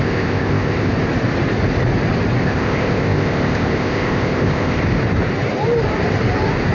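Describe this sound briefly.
Steady rush of fast white water over the rapids and falls of the Elbow River, an even roar that does not let up.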